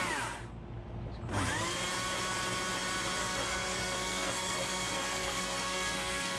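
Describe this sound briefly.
Carving chainsaw running at full throttle while undercutting a wood carving, a steady high pitch.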